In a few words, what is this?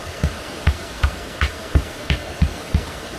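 digging tool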